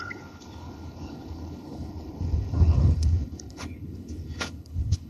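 Outdoor ambience: a few short bird chirps early on over a low rumble on the microphone, with several sharp clicks in the second half.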